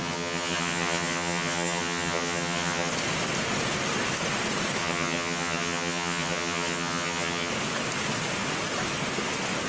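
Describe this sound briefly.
Heavy downpour of rain.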